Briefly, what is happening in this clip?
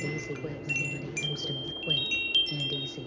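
Wind chimes ringing: many short, high metallic tones struck at irregular moments and overlapping as they ring on, over a lower wavering pitched tone.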